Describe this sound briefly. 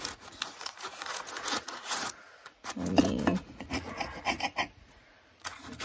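Knife sawing back and forth through the crust of a freshly baked loaf of avocado bread, in three spells of rasping strokes with short pauses between.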